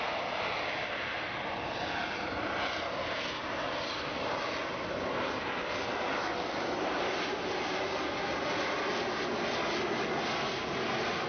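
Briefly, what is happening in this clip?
AV-8B Harrier's Rolls-Royce Pegasus turbofan at high thrust while the jet hovers: a loud, steady jet roar with faint whining tones that slowly waver in pitch.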